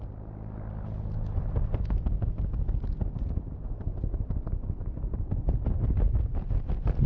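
Wind buffeting the microphone of a helmet camera under an open parachute, a low rumble with many quick crackles and flaps from the canopy fabric and lines.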